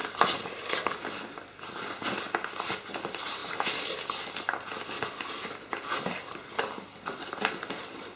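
Metal spoon scooping stiff dough out of a plastic bowl and pushing it into a piping bag: irregular soft clicks and scrapes, with the bag crinkling as it is handled.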